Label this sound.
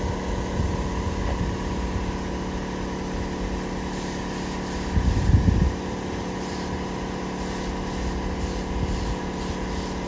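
air compressor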